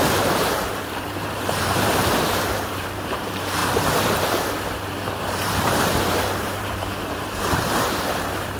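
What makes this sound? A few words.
water waves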